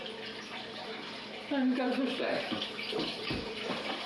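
Water running steadily, with a voice breaking in briefly around the middle.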